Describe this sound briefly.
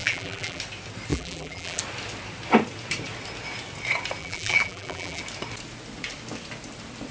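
Small red glazed earthenware cups knocking and clinking as they are picked up, buttered and set down on a table, a series of light clicks with a few sharper knocks.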